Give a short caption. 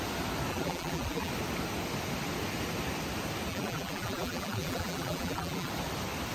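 Whitewater rapids of the Ruskeala waterfalls rushing over rocks, a loud, steady, unbroken rush of water.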